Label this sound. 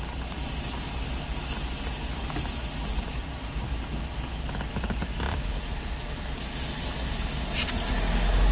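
car engine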